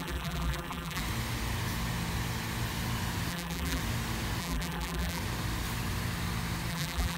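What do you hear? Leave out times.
A steady low hum with a faint hiss, like a motor or fan running in the background.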